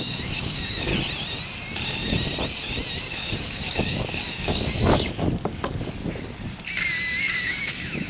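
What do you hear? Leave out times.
Milwaukee M18 Fuel battery chainsaw running with a high-pitched electric whine as it cuts cedar, its pitch dipping under load.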